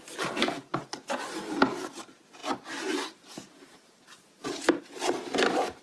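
Plastic dough tub and scraper being handled on a work board: a string of irregular scrapes, rubs and light knocks, some louder strokes near the start, around one and a half seconds in and about four and a half seconds in.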